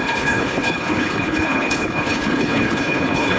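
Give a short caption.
Level crossing warning bells ringing continuously as a heritage train of wooden passenger carriages rolls across the crossing, with the rumble and clatter of its wheels on the rails.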